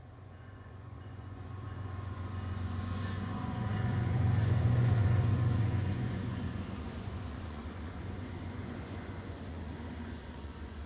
Sound effects > Other mechanisms, engines, machines
BNSF Empty Oil Train 20 mph STEREO
Stereo train recording at the famous Rochelle Railroad Park, Rochelle, IL. This is along empty oil train out of Chicago and heading west. ORTF recording with small diaphragm condensers into Sound Devices Mixpre6.